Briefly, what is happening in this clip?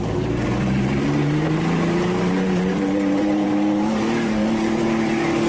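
Nissan Frontier pickup's engine heard from inside the cab while driving on dirt and sand.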